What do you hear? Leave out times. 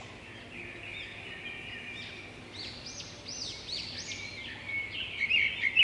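Birds singing.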